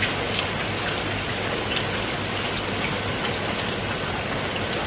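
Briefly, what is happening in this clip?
Steady rain falling on stone steps and leaves, a dense hiss with many sharp drop ticks.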